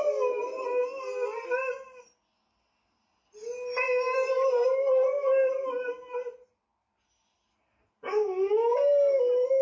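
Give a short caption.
Dog howling.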